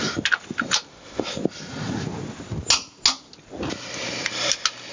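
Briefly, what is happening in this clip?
Click-type torque wrench set to 160 foot-pounds clicking over on the steam chest cover nuts: about six sharp clicks spaced unevenly, each one signalling that a nut is already at full torque.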